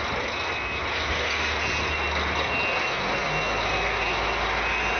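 Heavy truck engine running slowly while maneuvering, with a reversing beeper sounding about once a second. Two short hisses of air come about one and two seconds in.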